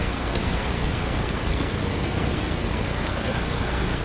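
Steady outdoor background hiss by a lakeshore, with one brief click about three seconds in.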